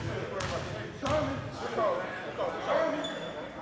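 A basketball bouncing a few times on a hardwood gym floor, each bounce a sharp slap, as a player dribbles before a free throw. Voices talk in the background between the bounces.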